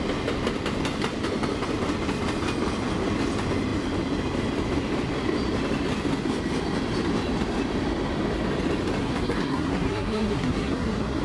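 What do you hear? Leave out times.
Freight cars of a mixed freight train rolling past at close range: a steady low rumble of steel wheels on rail with a rapid clickety-clack of wheels over rail joints.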